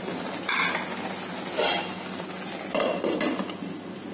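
Thick fig and sugar mixture simmering in a pan with a soft bubbling, broken by a few sharp clanks of a spoon and pan, the last of them a glass lid being set on the pan about two and a half seconds in.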